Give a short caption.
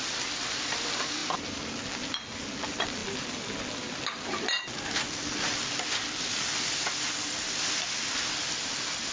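Fried noodles, pork and cabbage sizzling on a hot steel teppanyaki griddle in a steady hiss, with metal spatulas scraping and clicking against the plate now and then as the food is tossed.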